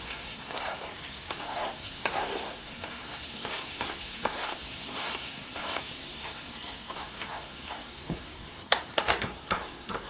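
Chopped tomatoes, bell peppers and onion sizzling in hot oil in a frying pan as they are scraped off a cutting board and stirred, with a steady hiss under frequent scrapes and clicks of the utensil. A quick run of louder knocks comes about eight and a half seconds in.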